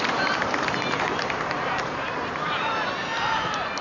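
Distant shouts and calls from soccer players and sideline spectators carrying across an open field, over steady outdoor background noise. Scattered faint clicks run through it.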